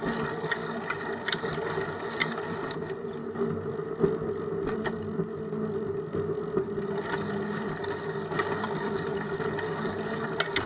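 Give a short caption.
Bicycle rolling over pavement and concrete sidewalk, heard through a camera mounted on the bike: a steady hum with constant rattling. Sharp knocks come now and then as the wheel goes over cracks and slab joints.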